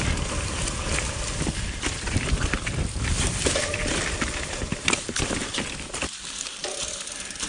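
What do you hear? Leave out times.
Mountain bike riding fast down a dirt flow trail: a steady rush of tyre noise, with the chain and frame rattling and knocking over bumps.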